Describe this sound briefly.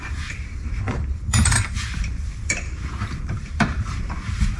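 Hand tools clinking against metal: a wrench and Allen key working a nut and bolt on a steel bracket at a UTV's steering column. A few sharp metallic clicks.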